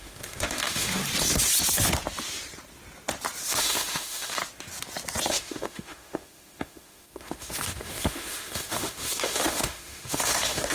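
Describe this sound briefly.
Paper inner sleeve of a vinyl LP rustling and crinkling as the record is slid out and handled. It comes in several bursts.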